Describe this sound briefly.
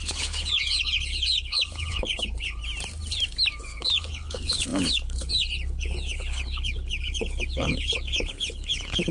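Chicks and ducklings peeping continuously in a dense stream of short, high chirps, with hens clucking and a few knocks from handling.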